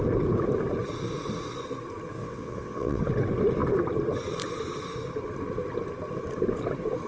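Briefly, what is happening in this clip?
Scuba regulator breathing underwater.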